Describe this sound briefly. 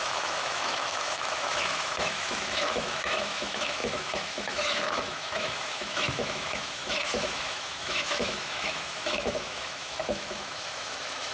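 Turkey berries, onion and tomato sizzling steadily as they sauté in an earthen clay pot, with a spatula stirring and scraping against the pot.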